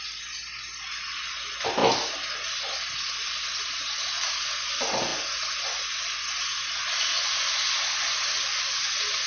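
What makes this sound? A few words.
frying food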